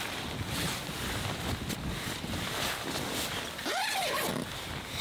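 Tent door zipper being pulled closed, with nylon fabric rustling; about four seconds in comes a loud zip that sweeps up and back down in pitch.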